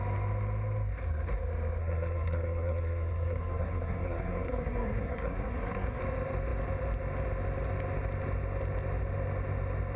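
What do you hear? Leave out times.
Honda ST1100 Pan European touring motorcycle's V4 engine running steadily under way, with road noise.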